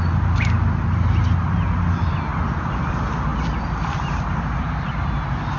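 Wind buffeting the microphone as a steady low rumble, with a few faint clicks and faint bird chirps.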